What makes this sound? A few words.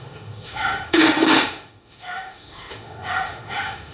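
dog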